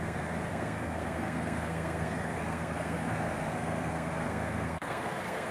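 Steady rush of a fast-flowing river, with a steady low hum underneath. The hum stops abruptly about four and a half seconds in, and the rush carries on without it.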